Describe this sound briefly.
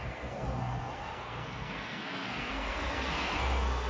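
Road traffic on a multi-lane highway.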